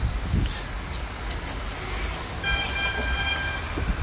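Steady low rumble of wind on the microphone, with a horn sounding one steady tone for about a second near the end.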